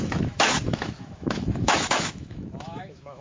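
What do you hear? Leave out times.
Semi-automatic pistol shots fired in quick strings, more than twenty in all, with short pauses between strings.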